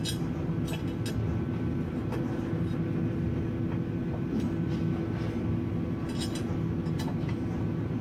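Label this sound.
screws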